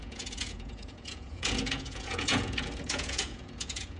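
Coins clinking inside a coin pusher arcade machine: a few sharp metallic clicks, most in the second half, over a low steady hum.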